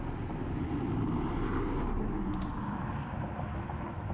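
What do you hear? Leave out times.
Road traffic: steady traffic noise.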